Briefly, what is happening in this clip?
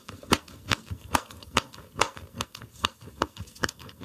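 Close-miked chewing of sailfin sandfish roe. The firm eggs crunch and pop in a rapid, crackling stream of small clicks.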